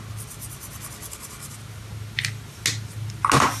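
A quiet stretch, then two light clicks a bit past halfway and a brief, louder handling sound near the end, as a felt-tip marker and a sheet of watercolour paper are handled on a craft mat.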